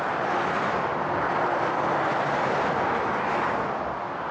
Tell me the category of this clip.
Soundscapes > Other